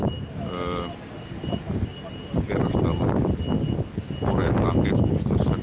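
A construction vehicle's reversing alarm beeping over and over at a building demolition site, heard over street traffic, with voices nearby.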